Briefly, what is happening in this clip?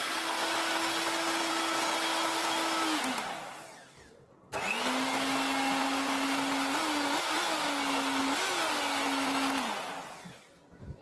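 300-watt Mignon electric hand mixer with wire whisks running unloaded in the air.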